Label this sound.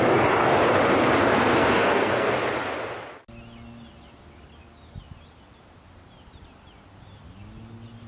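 sound effect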